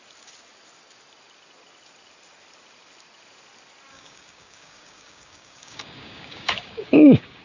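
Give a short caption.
Insects trilling steadily on one high pitch.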